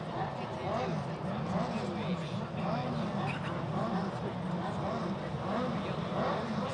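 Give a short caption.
Several grasstrack sidecar outfits' motorcycle engines racing, their pitches rising and falling together as they accelerate and shut off through the bends.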